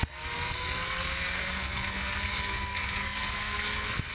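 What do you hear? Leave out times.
Rotax 125 two-stroke kart engine running hard while lapping. Its note drops several times as the kart brakes into corners and climbs again on the throttle out of them.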